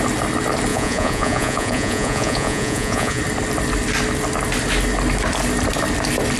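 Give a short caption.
A pot of sinigang broth with pork ribs and okra at a rolling boil, a steady bubbling.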